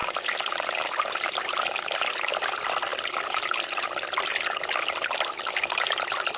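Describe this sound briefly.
Small forest creek flowing over rocks and pebbles, a steady, gentle trickling with no deep rush.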